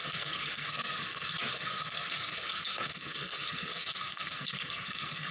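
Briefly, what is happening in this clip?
Pieces of pressure-cooked jackfruit sizzling and crackling as they fry in hot mustard oil in a metal kadai, while a metal slotted spatula turns them and knocks against the pan a few times.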